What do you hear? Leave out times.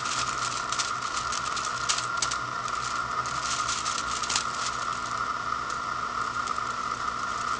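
Brittle dried rice noodles crackling and snapping lightly as fingers pull strands loose from the block.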